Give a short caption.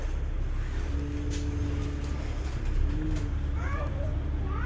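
Inside a double-decker bus.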